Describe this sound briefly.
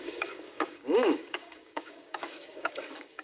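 Metal spoon and fork clicking against a ceramic plate while eating, a handful of light sharp clinks.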